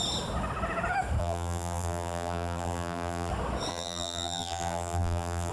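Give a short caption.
Calls of a wild animal the uploader could not identify.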